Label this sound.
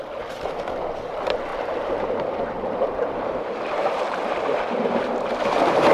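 waves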